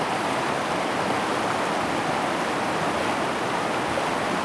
太麻里溪, Jialan, Jinfeng Township 台東縣 - Stream sound
In the river, Stream sound
Zoom H2n MS+XY
Taitung County, Jinfeng Township, 東64鄉道, 3 April, ~16:00